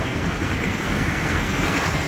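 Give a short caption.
A car being driven, with a steady low engine-and-road rumble.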